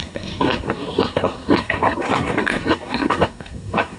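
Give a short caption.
A person chewing and biting pizza close to a clip-on lapel microphone: many irregular small crunches and wet mouth clicks.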